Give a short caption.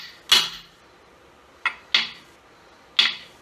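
Metal hammer striking a socket held against a core (freeze) plug, driving the plug into an engine block.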